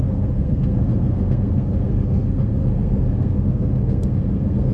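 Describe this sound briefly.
Steady low rumble of a car driving at highway speed, heard from inside the cabin: engine and tyre noise, with no change in pace.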